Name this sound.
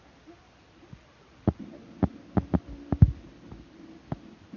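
thumps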